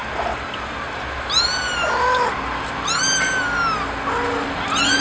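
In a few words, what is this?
kitten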